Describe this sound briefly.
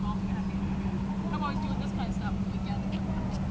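Outdoor background.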